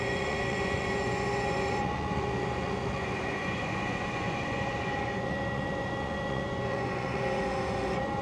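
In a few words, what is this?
skid steer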